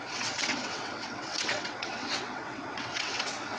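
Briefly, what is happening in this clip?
A sheet of printer paper being folded and creased by hand, rustling with scattered short crackles as the folds are pressed flat.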